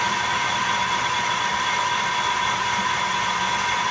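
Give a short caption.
Metal lathe running at a steady speed with its chuck and workpiece spinning, giving a constant high whine over an even hum and hiss.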